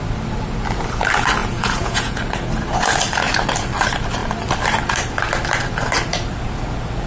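A small cardboard tuck box being opened by hand: short scrapes, light clicks and rustles of card, clustered from about a second in until about six seconds in.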